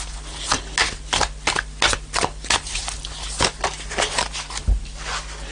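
Tarot deck shuffled by hand: a fast, irregular run of card clicks that thins out about two and a half seconds in. Near the end a card is drawn and laid on the cloth-covered table with a soft thump.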